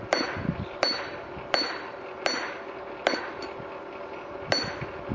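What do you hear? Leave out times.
Hand hammer striking red-hot high-carbon steel on a steel anvil.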